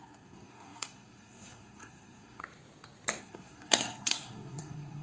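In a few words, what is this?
chainsaw parts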